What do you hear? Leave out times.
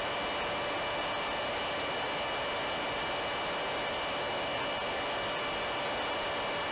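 Electric motor of a Wing Wing Z-84 flying wing running at steady throttle, a steady high whine over rushing wind, recorded by the camera on board the plane.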